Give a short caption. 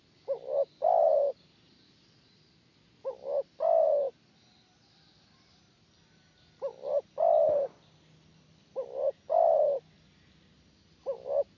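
Spotted dove cooing.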